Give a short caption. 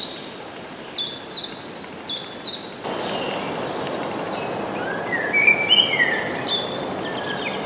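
Songbirds singing in woodland.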